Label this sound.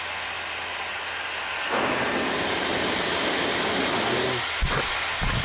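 hair dryer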